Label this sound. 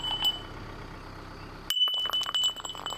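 car engine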